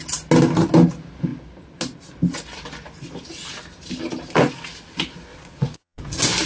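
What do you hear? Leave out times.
Hands working sheet material on a cutting mat: rustling as the unrolled sheet is smoothed and shifted, with scattered clicks and taps as a steel ruler is set down and moved.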